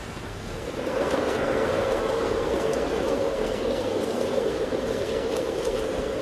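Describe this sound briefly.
Steady rush of running water in a banana washing tank.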